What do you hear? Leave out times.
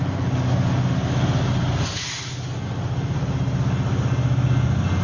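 BNSF diesel-electric freight locomotives running under power as they pull past, a loud steady low drone throughout.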